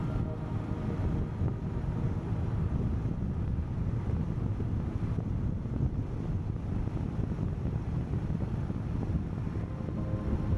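Wind rushing over the microphone together with the steady drone of a Honda Gold Wing sidecar motorcycle cruising at road speed, its engine and tyre noise underneath.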